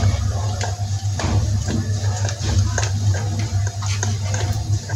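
Wooden rolling pin rolling a slice of bread flat on a wooden chopping board: faint, irregular light clicks and knocks over a steady low hum.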